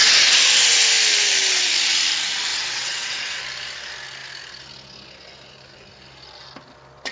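DeWalt angle grinder grinding down tack welds on a steel pipe, then switched off and winding down, its whine falling in pitch as the sound fades over several seconds. Near the end, two sharp metallic clanks, one ringing briefly.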